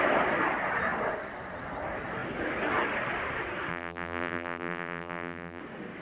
Kirkby Stephen, UK - Jet
Overhead jet crossing Smardale Fell on a sunny afternoon. Part of a set of sounds recorded and mixed by Dan Fox into a sound mosaic of the Westmorland Dales.
England, United Kingdom